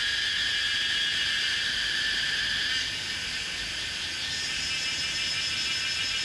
林頭坑, 桃米里 - Cicada sounds
Cicada sounds
Zoom H2n MS+XY
Nantou County, Puli Township, 桃米巷52-12號, 16 May, ~16:00